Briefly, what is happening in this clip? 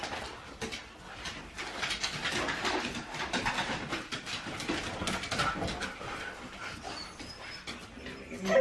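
Siberian huskies romping, their paws and claws scrabbling and clicking on the floorboards and couch.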